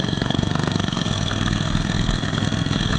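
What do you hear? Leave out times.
Riding lawn mower engine running through short upright straight exhaust stacks, heard up close from the driver's seat, with other mower engines around it. Several sudden thuds break in as the mowers bump and ram into each other.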